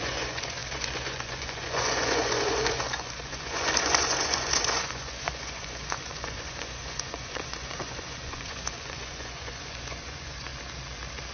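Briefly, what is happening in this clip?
Thin spinach-and-flour wrap batter sizzling in a greased frying pan.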